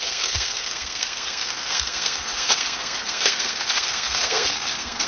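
Aluminium foil crinkling and crackling as hands wrap sweet potatoes in black baking foil, with sharp crinkles now and then.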